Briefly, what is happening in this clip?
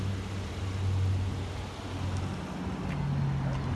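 A vehicle engine idling.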